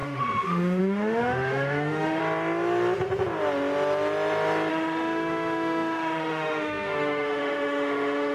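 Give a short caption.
BMW engine revving hard up and down over and over while the rear tyres spin and squeal in a smoky drift.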